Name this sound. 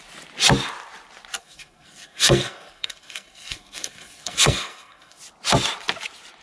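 axe chopping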